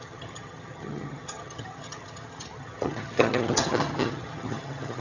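Pick clicking and scraping against the pins of a brass Mul-T-Lock interactive lock core under tension, with scattered small sharp ticks over a steady low hum. About three seconds in comes a louder spell of metallic scraping and rattling that lasts about a second.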